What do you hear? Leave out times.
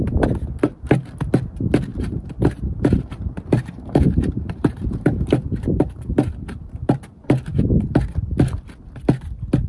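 Empty plastic water bottle drummed with the hands, playing a traditional drumming rhythm.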